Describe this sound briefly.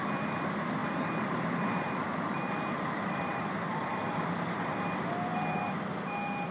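Heavy truck's diesel engine running steadily.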